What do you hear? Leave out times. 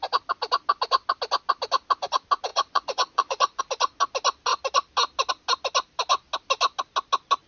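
Chukar partridge calling.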